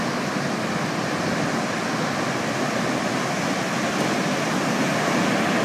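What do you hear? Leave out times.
Ocean surf breaking and washing onto a sandy beach.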